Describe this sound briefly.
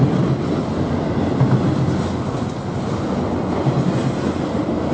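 Norfolk Southern diesel freight locomotives passing close, led by a GE Dash 9-44CW.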